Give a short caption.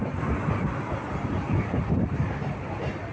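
Indian Railways passenger train of LHB coaches, hauled by an electric locomotive, passing close by, its wheels clattering with many knocks over rail joints and points.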